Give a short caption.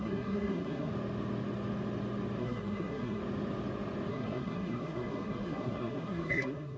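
Panasonic Genius Sensor 1250W microwave oven running with a steady hum as it heats.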